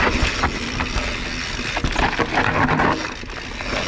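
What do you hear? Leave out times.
Mountain bike riding down a dirt singletrack: tyres rolling and crunching over dirt and small rocks, with rattles and knocks from the bike. Under it runs a low rumble of wind on the microphone.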